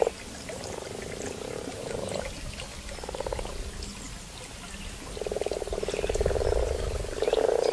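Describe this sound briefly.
Frogs croaking in a pond.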